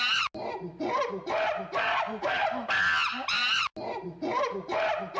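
Rapid voice-like yelps or cries, about four a second with bending pitch, in a short loop that cuts out abruptly and restarts twice.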